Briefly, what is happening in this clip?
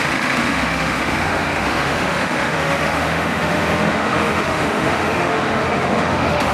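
Farmtrac 6065 tractor's diesel engine running loud and steady while the loader works.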